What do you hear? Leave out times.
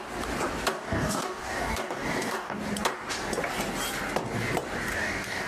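Heavy fish knife chopping through trevally flesh and bone onto a wooden cutting block.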